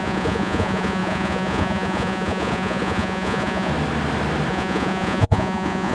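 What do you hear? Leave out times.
Antique fire engines running steadily at pumping speed while drafting water, their engine and pump drone mixed with the steady hiss of the water streams.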